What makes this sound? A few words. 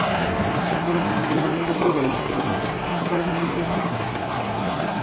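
bus engine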